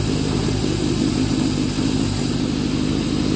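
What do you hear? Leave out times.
1929 Peugeot 190S's small four-cylinder engine running at a steady idle.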